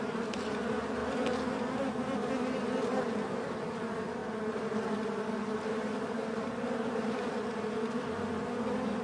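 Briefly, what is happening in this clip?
Bees in a beehive, a steady dense hum of many wings that hardly rises or falls.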